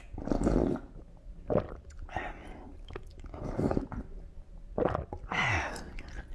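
Slurping sips of hot noodle-soup broth from a plastic ladle, a series of short noisy slurps about a second apart.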